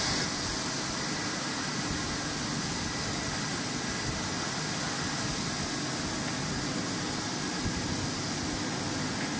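Automatic date washing machine running: a steady, even machine noise from its rotating brush rollers and spray nozzles, starting abruptly just after the start.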